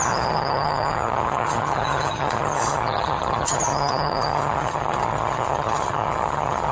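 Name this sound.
songbird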